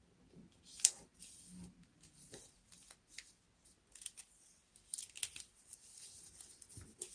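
A sheet of colored origami paper being folded and pressed into creases by hand: faint, scattered paper rustles and crackles, the sharpest about half a second in.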